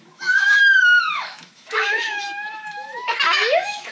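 A toddler's squealing vocal sounds, not words: a long, high squeal that falls away, then a held call, then a rising squeal near the end.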